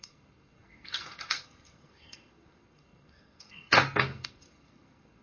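Steel rings and metal pliers being handled: light metallic clinks and jingling about a second in, then a single louder clack with a short ring about four seconds in.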